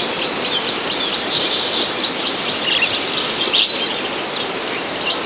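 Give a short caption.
Birds chirping and calling on and off over quiet bush ambience.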